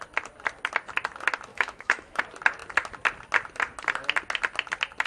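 Scattered applause: many people clapping their hands, irregular and overlapping, several claps a second.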